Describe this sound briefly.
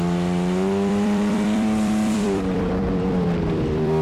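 Can-Am Maverick X3 Max's turbocharged three-cylinder engine running under load, heard from inside the cab.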